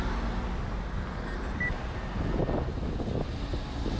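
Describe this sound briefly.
City street traffic noise: a steady low rumble of car engines and tyres going by.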